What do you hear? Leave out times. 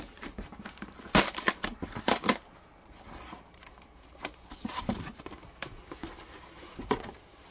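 Packing tape on a corrugated cardboard box being slit with a small cutter and the box flaps pulled open: irregular sharp crackles, scrapes and tearing.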